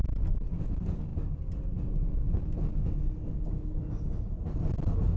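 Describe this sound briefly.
R188 subway car in motion, heard from inside the car: a loud steady rumble of wheels on rail with scattered clacks and a steady motor whine.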